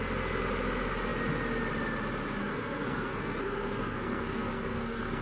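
Mitsubishi 4G18 1.6-litre inline-four running at a steady idle a few seconds after starting, heard from over the open engine bay.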